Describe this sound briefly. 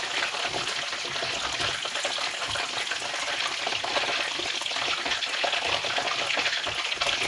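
Food deep-frying in hot oil: a steady, dense crackling sizzle that holds throughout.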